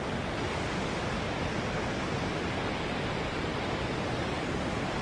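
Water pouring over a low concrete dam weir, a steady rushing noise with no breaks.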